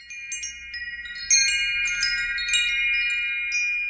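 Wind chimes tinkling: scattered bright strikes over a cluster of long ringing tones, fading near the end.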